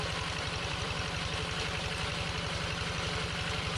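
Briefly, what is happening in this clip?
Kubota two-wheel hand tractor's single-cylinder diesel engine running steadily under load, a fast even chugging, as it pulls a plow through a flooded rice paddy.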